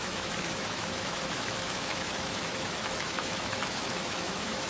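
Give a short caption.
Steady rain, an even hiss of pattering drops, with a faint steady pure tone held at one pitch underneath.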